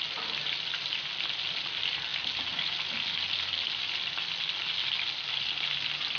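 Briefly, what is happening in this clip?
Marinated prawns deep-frying in bubbling oil in a pan: a steady sizzle with small crackles, while a slotted spoon stirs and turns them.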